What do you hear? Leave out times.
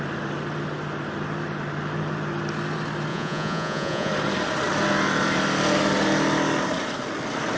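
Ural truck's engine running steadily under load as it wades through a fast-flowing flooded river, over a broad rush of water noise.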